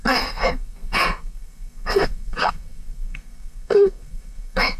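A woman's short, breathy gasps and sighing breaths close to the microphone, about eight in a row, a few with a little voice in them.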